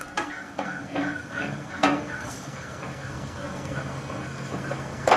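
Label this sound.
sheet metal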